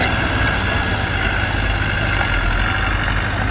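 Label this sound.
car engine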